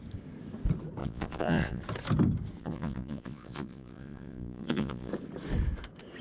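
Water sloshing against a plastic fishing kayak, with knocks and bumps on the hull, while a hooked fish is brought alongside.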